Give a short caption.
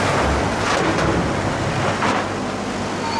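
Automatic multihead weigher and vertical form-fill-seal bagging machine running, with loose dry snack product rattling through its hoppers and chutes.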